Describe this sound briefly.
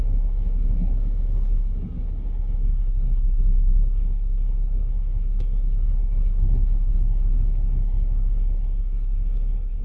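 A vehicle engine running steadily, a low rumble.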